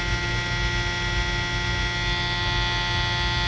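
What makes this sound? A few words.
hum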